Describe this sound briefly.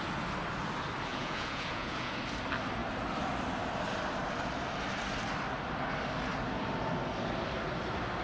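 Boeing 747-8 freighter's four GEnx-2B turbofan engines at takeoff thrust as the jet climbs out overhead.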